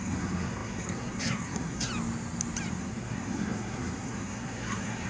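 Budgerigars giving a few short chirps that fall steeply in pitch, with some sharp clicks among them, between about a half and two and a half seconds in, over a steady low hum.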